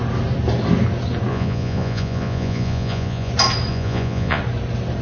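Light knocks and handling noises over a steady low hum, with one sharp clack about three and a half seconds in and a smaller one a second later.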